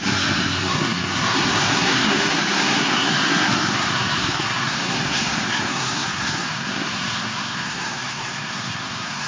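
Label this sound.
vehicle engine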